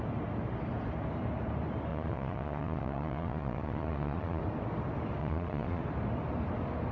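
Steady distant city traffic noise: an even, unbroken hum and hiss with no distinct events.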